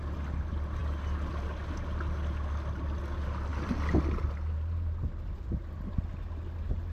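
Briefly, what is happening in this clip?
Boat motor running steadily with a low hum under wind and water noise as the boat moves.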